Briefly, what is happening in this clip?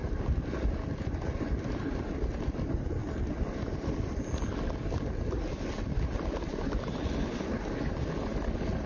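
Loud, steady wind rushing over the microphone of a moving bicycle, with rumble from its tyres on the paved path and a few short knocks from bumps.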